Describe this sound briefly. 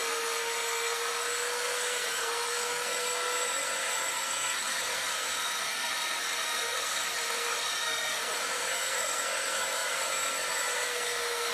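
Corded electric drill running steadily in a bench stand, spinning an abrasive wheel against a rusty steel hammer head to scrub the rust off; a constant motor whine over the hiss of the wheel rubbing on the metal, its pitch dipping slightly now and then as the hammer is pressed in.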